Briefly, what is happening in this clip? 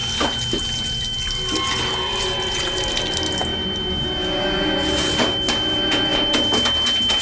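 Water running from a tap into a sink and splashing, under a steady high-pitched tone.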